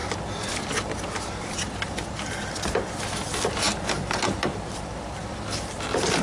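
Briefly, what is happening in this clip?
Plastic radiator cooling-fan and shroud assembly being worked into a car's engine bay by hand: scattered clicks, knocks and scrapes as it bumps against the radiator and hoses.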